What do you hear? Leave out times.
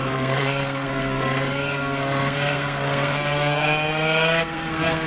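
Two-stroke racing kart engine, heard from on board, running hard with its note climbing along the straights and dropping as it slows for corners.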